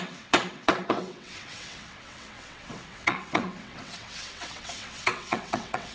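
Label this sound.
mallet and chisel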